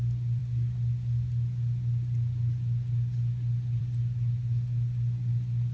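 A steady low hum with one unchanging low tone.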